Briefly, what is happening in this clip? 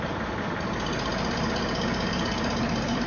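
Farm tractor's diesel engine running steadily as it works the soil floor level.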